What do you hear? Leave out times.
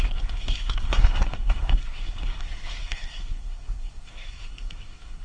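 Water splashing and sloshing against the side of a plastic kayak in bursts, as a hooked bass is thrashed at and grabbed by hand at the surface in the reeds. Several sharp knocks follow.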